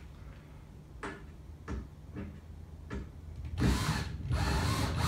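A few separate clicks and knocks, then, from about three and a half seconds in, a cordless drill-driver running in pulsing spurts as it drives a screw into the rod bracket.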